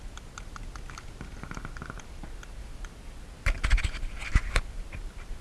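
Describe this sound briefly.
Paintball markers firing across the field, heard as faint, rapid strings of small pops.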